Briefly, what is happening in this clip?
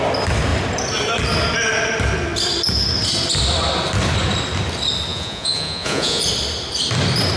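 A basketball being dribbled on a hardwood court, bouncing repeatedly, in a large echoing sports hall, with voices over it.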